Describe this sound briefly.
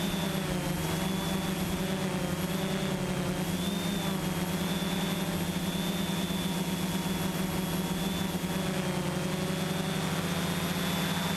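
Quadcopter's electric motors and propellers humming steadily, heard close from the GoPro mounted on the craft, the pitch wavering slightly up and down.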